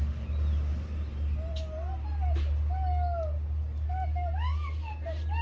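Steady low rumble of wind on the microphone. From about one and a half seconds in come several short animal calls that rise and fall in pitch, and a few sharp clicks.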